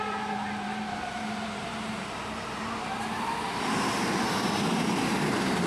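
Emergency vehicle siren in a slow wail on responding fire department apparatus: the pitch falls over about three seconds and then climbs again. A horn blast cuts off just at the start. From about three and a half seconds in, truck engine and road noise grow louder as the vehicles pass.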